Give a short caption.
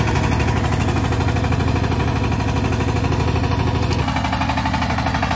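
Kirloskar Mega T15 power tiller's single-cylinder diesel engine running steadily under load while ploughing soil, with a fast, even beat.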